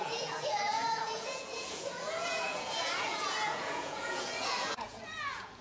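A crowd of young children chattering and calling out at once, many high voices overlapping. The chatter breaks off abruptly about five seconds in, giving way to quieter sound.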